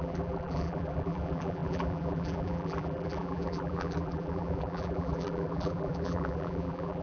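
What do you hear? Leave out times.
Scissors cutting burlap over steel seat springs: a long run of small snips and rustles, over a steady hum of shop background noise.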